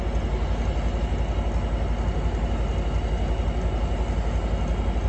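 Metra diesel locomotive's engine running as it stands at the platform: a loud, steady low throb with a fast even pulse.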